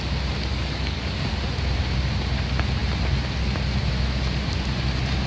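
Steady hiss of light rain over a constant low rumble.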